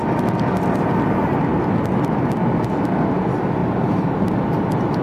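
Cabin noise inside a Boeing 737 MAX 8 on its descent: its CFM LEAP-1B turbofans and the airflow past the fuselage make a steady, deep rush with a faint even whine in the middle.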